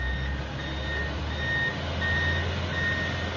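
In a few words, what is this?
motor grader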